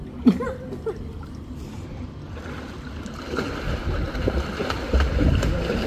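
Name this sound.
pool splashing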